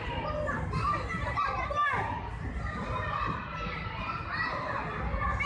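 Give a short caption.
Many children shouting, calling and chattering at once while they play, high voices overlapping throughout with no single speaker standing out.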